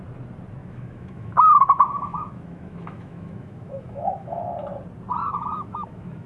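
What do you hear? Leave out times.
Zebra dove (perkutut) cooing.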